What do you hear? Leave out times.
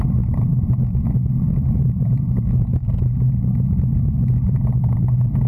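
Wind buffeting a bicycle-mounted action camera's microphone at racing speed: a loud, steady low rumble that does not let up.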